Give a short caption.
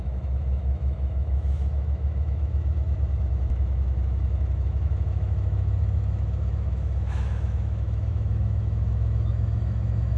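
Diesel locomotives of a Canadian Pacific freight train led by an SD70ACU, their EMD 710 two-stroke engines making a steady low rumble, with a few brief hisses.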